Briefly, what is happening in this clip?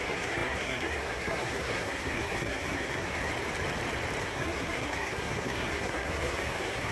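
Shallow stream flowing steadily over a stony bed, a constant rush of water.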